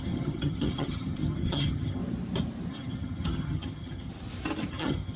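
Hands working thick merino wool roving on a tabletop while casting on stitches for hand knitting, with scattered light taps and clicks, a louder one about one and a half seconds in and another near the end.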